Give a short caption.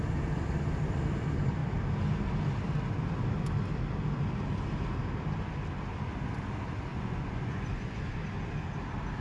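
Steady road and engine rumble heard inside a moving car's cabin.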